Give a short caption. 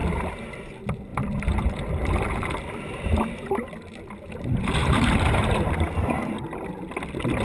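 Scuba diver breathing through a regulator underwater.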